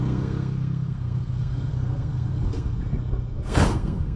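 Motorcycle engine running steadily at road speed with a low drone. A short, loud rush of noise comes about three and a half seconds in, the loudest moment.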